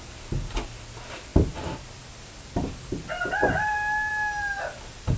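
A rooster crows once, a single drawn-out call of about a second and a half past the middle that steps up in pitch, holds and dips at the end. A few sharp knocks and thumps of handling come before and after it.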